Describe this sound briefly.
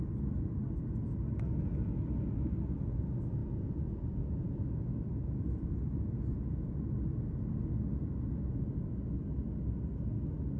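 Steady low rumble inside a jet airliner's cabin on final approach and landing: engine and airflow noise.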